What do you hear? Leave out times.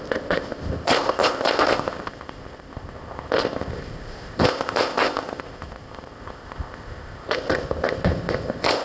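Brothers Pyrotechnics Red White and Blue Salute 200-gram fireworks cake firing.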